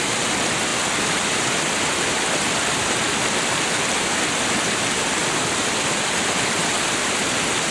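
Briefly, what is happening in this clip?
River waterfall crashing on the rocks below: a steady, unbroken rush of falling water.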